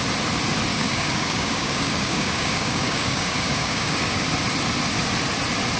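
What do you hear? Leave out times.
Steady rush of a waterfall pouring into a plunge pool.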